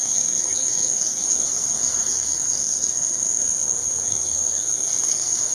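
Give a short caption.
Steady high-pitched insect drone, with faint scattered bird chirps over it.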